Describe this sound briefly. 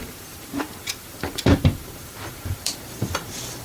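Handling noises from an electric planer being set into its aluminium jig: scattered light clicks and knocks.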